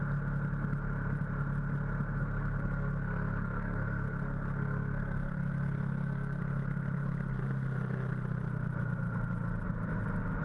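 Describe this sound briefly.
Ducati motorcycle engine running steadily at cruising speed, heard from a bike-mounted camera, with its pitch shifting briefly a couple of times.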